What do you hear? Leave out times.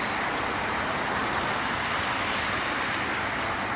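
Steady road traffic noise from cars on a city street.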